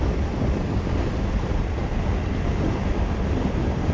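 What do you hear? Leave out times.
Steady wind noise buffeting the microphone while riding, with a 2024 Kawasaki Ninja 500's parallel-twin engine running underneath at an even cruise.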